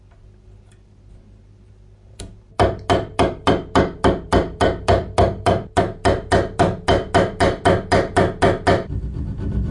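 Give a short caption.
Hand file on a riveted steel strip held in a vise.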